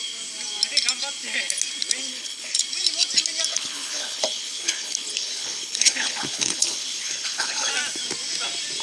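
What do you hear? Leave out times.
Metal carabiners and harness hardware clicking and clinking irregularly as the safety gear is handled on a ropes course, over a steady high-pitched background hiss.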